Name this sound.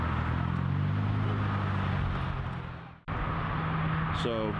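car engine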